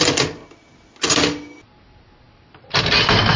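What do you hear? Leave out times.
Facit C1-13 mechanical calculator clattering in three short bursts of clicks and clacks as its keys and carriage are worked. The last burst comes as the key that shifts the carriage fully to the left is pressed.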